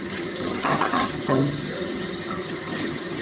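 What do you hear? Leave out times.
Kitchen tap running into the sink during dishwashing.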